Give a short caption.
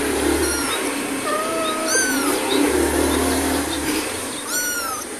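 Kitten mewing.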